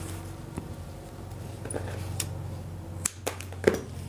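Sharp, scattered clicks and ticks of stiff plastic craft wire being handled, as strands of the coil knock and slap against the tabletop, a few of them spread out with the loudest near the end. A faint steady low hum lies under them.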